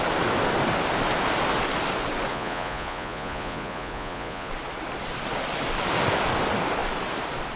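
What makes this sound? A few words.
ocean waves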